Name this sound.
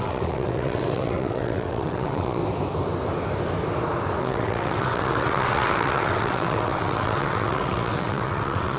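jet engine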